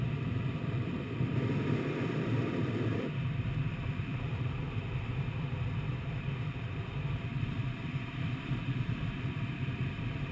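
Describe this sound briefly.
Steady rush of airflow over the canopy and fuselage of a Twin Astir glider gliding in to land, heard from inside the cockpit.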